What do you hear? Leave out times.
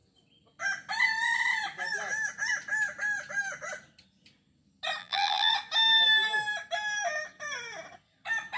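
Kukuak balenggek roosters crowing. This native West Sumatran village chicken breed is known for its long crow that rises and falls through several stages.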